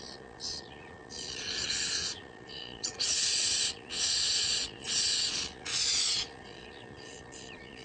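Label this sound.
cat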